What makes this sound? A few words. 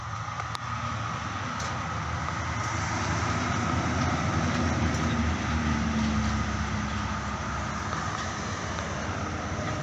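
vehicle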